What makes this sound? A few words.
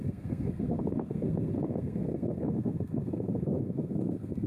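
wind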